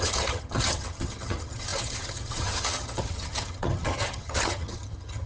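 Cardboard trading-card hobby box being handled and opened: rustling of the box flaps and crinkling of the foil-wrapped packs inside, with a sharp thump about three and a half seconds in as the box is knocked or set down.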